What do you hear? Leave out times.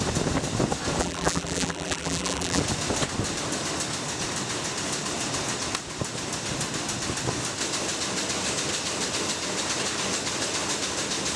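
Factory machinery running, a steady dense rattling clatter with a strong hiss over it.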